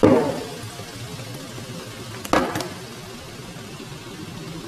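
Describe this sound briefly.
Water splashing and spattering.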